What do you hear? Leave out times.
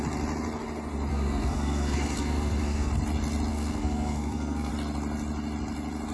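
An engine idling steadily.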